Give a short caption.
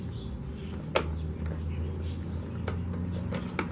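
Scattered metallic clicks and clinks of a 10 mm wrench working the seat bolt on a motorcycle as the bolt is loosened and taken out, over a low steady rumble that slowly grows louder.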